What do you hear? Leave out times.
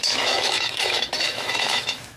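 Small nuts rattling and scraping in a black metal wok as they are tipped in and stirred with a wooden spoon, in a series of rattling bursts.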